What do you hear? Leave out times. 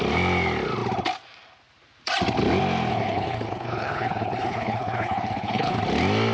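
Kawasaki KLX140RF's single-cylinder four-stroke dirt bike engine revved up and down in repeated bursts as the bike is worked through swamp mud and water.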